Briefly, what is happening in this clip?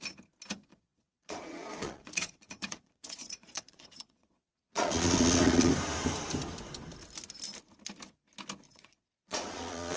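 Nearly worn-out starter motor cranking the Citroën 2CV air-cooled flat-twin engine in repeated bursts with short breaks.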